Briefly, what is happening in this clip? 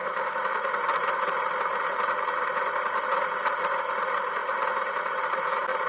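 Engine running steadily, an even droning noise that holds the same speed and pitch throughout, with no revving.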